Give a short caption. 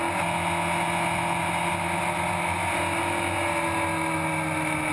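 Suzuki GSX-R 600 inline-four engine heard from on board at speed, over rushing wind.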